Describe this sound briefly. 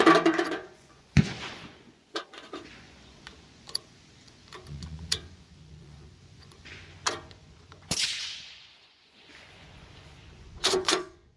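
Replica Browning AN/M2 'Stinger' .30-calibre machine gun being worked and fired in short bursts. There are metallic clacks from handling the action, and several sudden loud reports.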